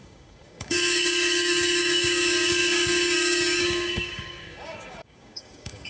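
Arena basketball horn sounding one long, loud, steady blast of about three seconds, starting about half a second in and then dying away. Basketballs bounce on the hardwood court beneath it.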